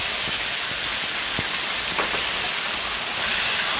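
Marinated duck pieces sizzling in hot oil in a steel wok, a loud steady hiss, with a few light taps of the stirring utensil against the pan.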